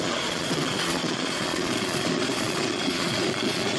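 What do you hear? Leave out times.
Electric mixer switched on and running steadily at speed, its motor whirring as it beats a cake mix.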